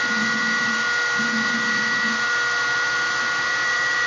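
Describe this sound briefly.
Hydraulic pump of an RC excavator running with a steady whine, pumping the old, dirty hydraulic oil out through a hose into a jar.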